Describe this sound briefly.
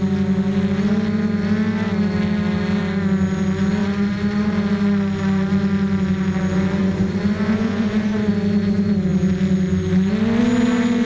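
Motor and propeller of a radio-controlled aircraft heard from its own onboard camera.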